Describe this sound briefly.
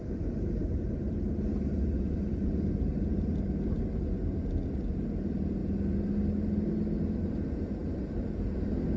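Car engine and road noise heard from inside the moving car: a steady low rumble, with an engine hum that shifts a little in pitch now and then.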